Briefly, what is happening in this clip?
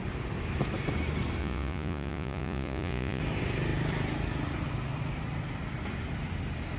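Street traffic: motorbike and car engines running past in a steady low rumble.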